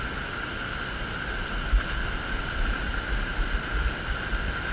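Steady rush of a shallow river running over stones. About one and a half seconds in, low rumbling on the microphone starts and carries on, with one sharp bump.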